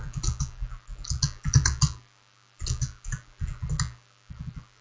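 Computer keyboard being typed on: irregular runs of quick key clicks, with short pauses a little over two seconds in and near the end.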